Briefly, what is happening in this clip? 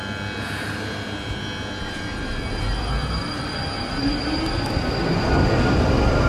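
Northern line tube train at a platform: a steady high warning tone.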